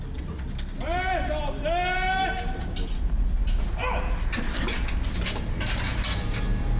Court-St.-Étienne, Belgique - Franco-Belge Ceremony
A ceremony called Franco-Belge (France-Belgium), honoring the memory of the Bruile-Saint-Amand French fighters deceased at Court-St-Etienne. Fanfare is playing Brabançonne and Marseillaise, the two hymns.
Court-St.-Étienne, Belgium, 19 May